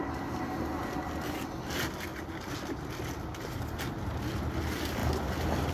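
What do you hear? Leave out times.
Blue plastic tarp rustling and crinkling in short bursts as it is pulled over the trailer and tied down.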